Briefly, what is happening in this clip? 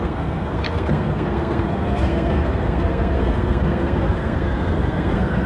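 New York City subway train arriving along an elevated platform: a steady wheel-on-rail rumble that grows louder as the cars come alongside, with clacking over the rail joints.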